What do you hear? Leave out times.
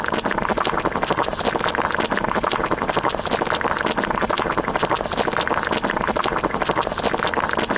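Water boiling, a steady dense bubbling.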